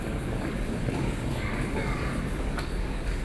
Songshan Airport Station, Songshan District - MRT stations
9 November, ~13:00